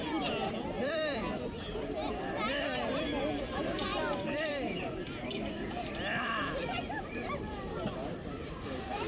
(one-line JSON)
{"title": "Breda, Nederlands - Kindergarden", "date": "2019-03-30 16:20:00", "description": "During a very sunny week-end, a lot of children playing in the kindergarden.", "latitude": "51.59", "longitude": "4.78", "altitude": "6", "timezone": "Europe/Amsterdam"}